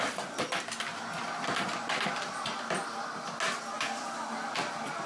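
Irregular sharp clicks and taps of a cat pawing at a toy in a plastic ring-shaped track toy, about a dozen in all, the loudest about three and a half seconds in.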